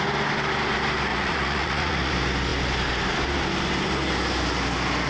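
Diesel car-transporter truck driving by, its engine giving a steady, deep hum under a wash of road and tyre noise.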